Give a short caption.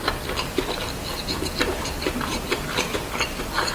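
A person chewing a mouthful of crispy fried chicken with the mouth closed: faint, irregular crunches and small mouth clicks.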